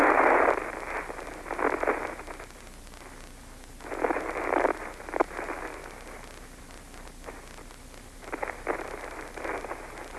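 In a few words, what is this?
radio static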